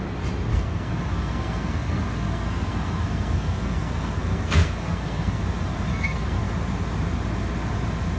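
Steady low rumble and hum of a train car, with one sharp click about four and a half seconds in.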